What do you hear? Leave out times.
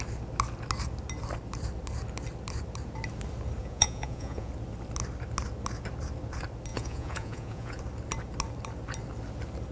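Close-miked chewing of cooked white rice, with many short sharp clicks of chopsticks against a ceramic rice bowl as the rice is scooped into the mouth.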